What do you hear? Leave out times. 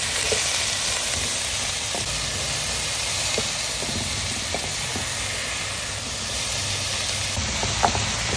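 Chopped onion, bell peppers, pineapple and tomato sizzling steadily in hot oil in a wok as they are stir-fried, with a spatula now and then ticking and scraping against the wok.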